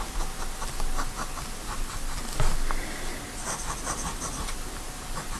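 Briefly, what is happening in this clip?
Medium-nib Pilot Custom 74 fountain pen writing in short scratchy strokes on paper, forming loops, hash marks and lines.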